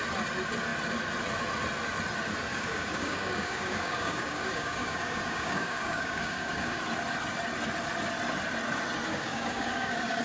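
Hunslet Austerity 0-6-0 saddle-tank steam locomotive drifting slowly past with its coaches: a steady hiss of steam and running noise, with a thin, steady high whine over it.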